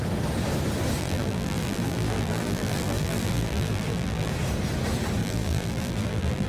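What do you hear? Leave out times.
Freight train cars rolling past at close range: a steady rumble of steel wheels on rail, with clicks as the wheels cross the rail joints.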